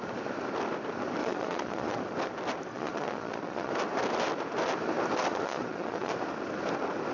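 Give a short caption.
Downhill mountain bike running fast over a loose gravel track: steady wind rush on the microphone and rolling tyre noise, with scattered knocks and rattles from bumps.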